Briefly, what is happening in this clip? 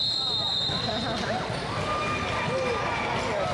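A basketball dribbling on a hardwood gym floor, mixed with voices of players and spectators calling out across the hall.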